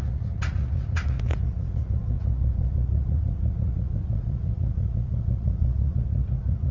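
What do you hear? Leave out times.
An engine running steadily with a rapid low throb.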